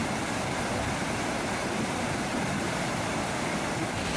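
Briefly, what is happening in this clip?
Waterfall and rapids on the Titovka River.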